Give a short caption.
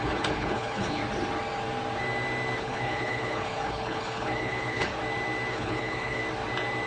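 A steady machine hum with a thin high whine that comes and goes. Over it are a few light, sharp clicks of a small screwdriver and loose metal parts being handled on a bench.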